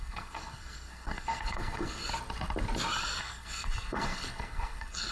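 Scattered clicks and knocks with brief rustling as parts and the camera are handled, and one sharper knock about one and a half seconds in.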